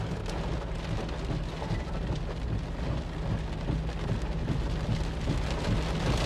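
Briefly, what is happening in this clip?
Heavy monsoon rain drumming on a car's windshield and roof, heard from inside the cabin, with a low steady hum underneath.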